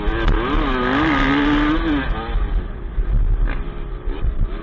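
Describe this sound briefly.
Dirt bike engine heard from on the bike as it is ridden on a dirt track, the revs rising and falling continually with the throttle.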